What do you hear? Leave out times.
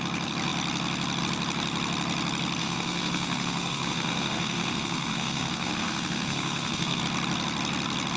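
Zlin Z-526F's Avia M137 six-cylinder inverted inline engine idling steadily, its propeller turning at low speed, during a ground engine run before takeoff.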